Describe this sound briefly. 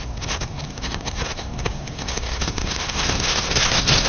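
Senkō hanabi (Japanese incense-stick sparkler) crackling as its glowing ball throws off sparks. The quick snapping crackles grow denser and louder.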